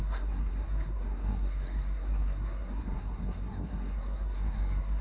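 1970 Dodge D500 dump truck's engine idling steadily with a low, even running sound, freshly revived after five years parked.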